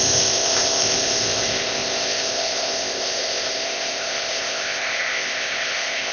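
Steady sizzling hiss of red wine and steak drippings reducing in a frying pan, over the steady hum of the stove's vent fan. The hiss eases a little about two seconds in.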